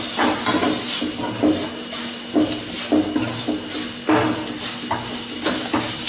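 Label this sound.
stirring pan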